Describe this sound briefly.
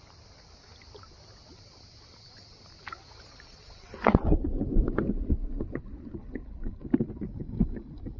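Water heard from a camera at the surface: a faint hiss with small ticks and lapping.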